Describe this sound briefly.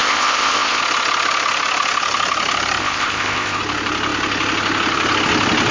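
Turbocharged diesel engine of a 2000 Freightliner fuel truck idling steadily.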